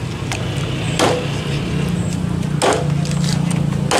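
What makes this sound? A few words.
chopping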